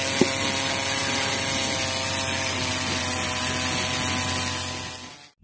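Small DC motor on a toy tractor running steadily with a whine, belt-driving a miniature water pump, with water gushing and splashing from the outlet pipe. The sound fades out near the end.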